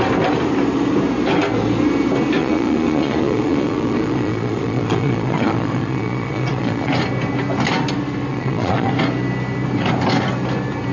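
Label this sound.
excavator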